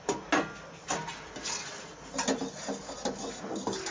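Metal spoon stirring milk in a metal saucepan, clinking against the pan several times with short metallic rings.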